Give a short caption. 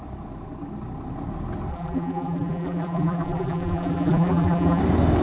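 Isuzu Erga city bus's diesel engine heard from inside the cabin.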